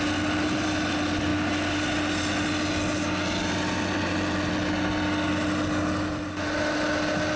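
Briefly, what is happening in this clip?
The Cummins diesel engine of an amphibious manure-lagoon agitation boat runs steadily under load, driving its pump as it churns the slurry.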